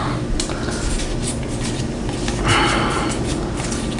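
Magic: The Gathering trading cards being flipped through by hand: a string of light card clicks and flicks, with a brief rustle of cards sliding across each other nearly three seconds in.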